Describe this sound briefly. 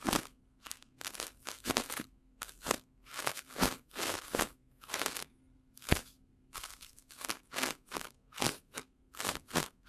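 Bristles of a small artist's paintbrush brushed directly across a handheld recorder's microphones in short scratchy strokes.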